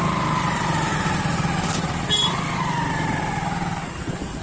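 Motorcycle engine running steadily while riding, dropping off about three and a half seconds in as the bike slows.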